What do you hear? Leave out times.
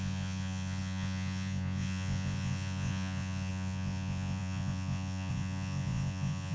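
Lamborghini Aventador SVJ's naturally aspirated V12 running at low revs as the car creeps along.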